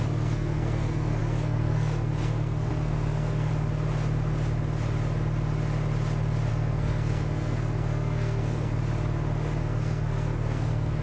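Lyman wooden motorboat's engine running steadily under way, a constant low drone with the rush of water along the hull.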